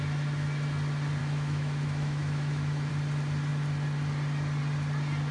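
A motor running steadily, giving a constant hum with a low throb about four times a second.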